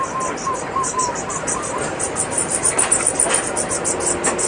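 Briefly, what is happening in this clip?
Common starling nestlings begging inside a wooden nest box: a continuous high, fast rasping chorus.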